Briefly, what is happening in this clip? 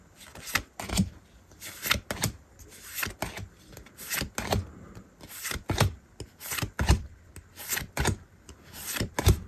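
Pokémon trading cards being flipped and slid one past another in the hands.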